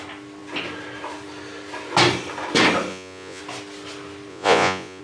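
Wooden knocks and clatter as boards and the wooden birdhouse box are moved and set down on a workbench: about five separate knocks, the loudest about two and four and a half seconds in, over a faint steady hum.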